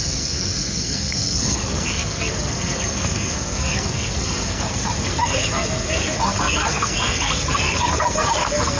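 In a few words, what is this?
chickens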